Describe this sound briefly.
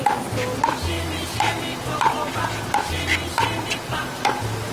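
Pickleball paddles striking a plastic pickleball in a steady volley rally.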